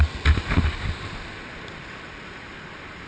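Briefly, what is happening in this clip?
Waterfall pouring down a rock gully, a steady rush of water.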